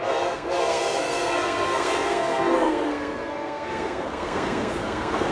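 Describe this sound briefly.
Amtrak Pacific Surfliner passenger train passing at speed, sounding its horn on approach.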